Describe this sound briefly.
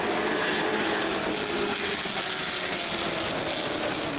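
A pack of dirt-track race pickup trucks running hard around the oval, their engines blending into one steady drone whose pitch drifts up and down as they pass.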